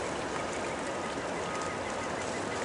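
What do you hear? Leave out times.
Steady rush of the Merced River flowing.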